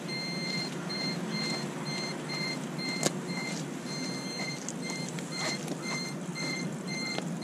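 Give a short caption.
Radio-controlled Bigfoot monster truck driving down a wood-chip pile and across gravel.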